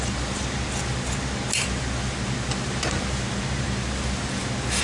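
Large tailor's shears cutting suit fabric, with one sharp click about one and a half seconds in and two fainter clicks later, over a steady low hum.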